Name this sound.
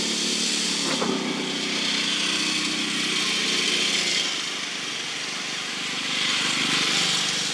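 vehicle engine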